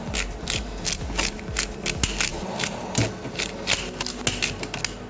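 Handheld disposable spice grinder being twisted, its grinding head giving a steady run of sharp clicks, about four or five a second.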